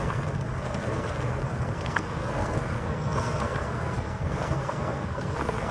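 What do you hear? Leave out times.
Steady wind buffeting the microphone over the rush of harbour water, with a faint low steady hum underneath.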